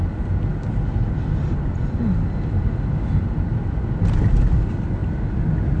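Car cabin noise while driving slowly: a steady low engine and road rumble, with a short burst of louder noise about four seconds in.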